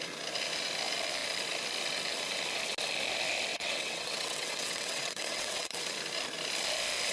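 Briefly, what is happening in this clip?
Large ash bowl spinning on a wood lathe while a turning tool cuts its inside wall: a continuous cutting noise of shavings coming off that swells and eases over several passes.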